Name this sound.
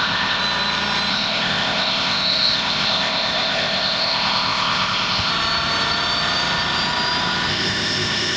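turboprop engine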